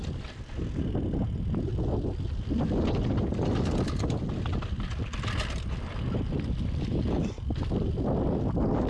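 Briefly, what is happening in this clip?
Mountain bike descending a rough trail: wind buffeting the camera microphone, with the bike rattling and knocking over rough ground.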